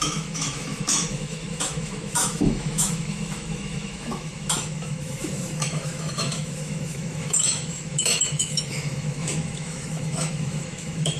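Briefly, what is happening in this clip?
Forks and cutlery clinking against china plates and drinking glasses in scattered light clicks.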